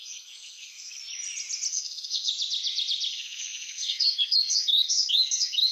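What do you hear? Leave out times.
Small birds chirping: quick runs of short, high, repeated chirps, overlapping and coming in clusters throughout.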